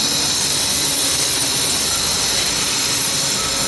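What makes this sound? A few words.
hiss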